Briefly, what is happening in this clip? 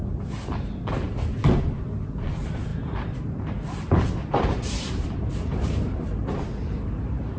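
Bare feet thudding on a boxing-ring canvas during shadowboxing footwork and teep kicks: a few separate thumps.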